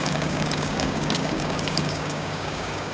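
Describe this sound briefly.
Steady patter of water dripping and trickling off ice, with scattered small ticks of drops.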